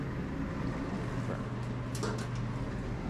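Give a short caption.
Restaurant cook line at work: a steady low machine hum under a constant hiss.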